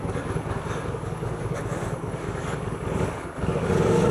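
Hyosung GT125R's 125 cc V-twin engine running at idle, a steady low pulse; near the end the revs come up and it gets louder.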